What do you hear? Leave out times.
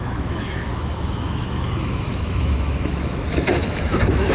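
A steady low outdoor rumble, with a few thumps and knocks of bodies on vinyl gym crash mats.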